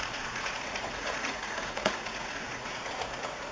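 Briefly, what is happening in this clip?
Model electric train running on the layout's track: a steady rolling hiss and rattle from its motor and wheels.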